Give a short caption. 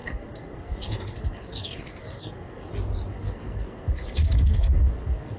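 Hummingbirds at a feeder making high, short chips and chattering twitters in scattered bursts.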